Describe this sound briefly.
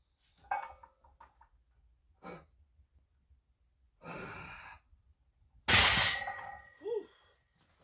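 Hard breaths and short metallic clinks from a 255 lb barbell with iron plates through a set of bench-press reps.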